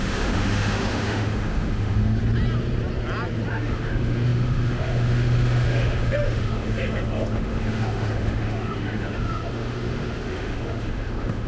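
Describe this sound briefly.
Beach ambience.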